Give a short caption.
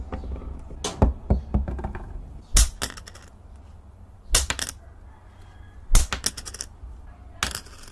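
Tazos (collectible game discs) being handled, clicked against each other and dropped onto a wooden desk close to the microphone.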